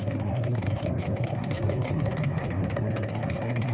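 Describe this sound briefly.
Loud drag-race car engines running steadily at the starting line.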